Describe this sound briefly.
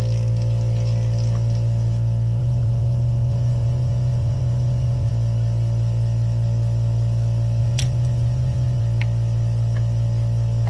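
Small electric pump of a printhead cleaning device running with a steady low hum and a fast even pulsing.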